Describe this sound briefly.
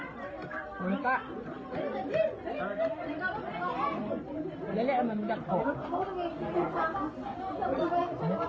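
Several people talking at once: overlapping conversational chatter.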